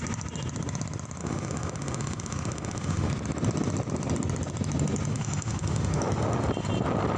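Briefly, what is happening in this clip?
Steady engine and road noise of a motorbike, heard while riding along an open road.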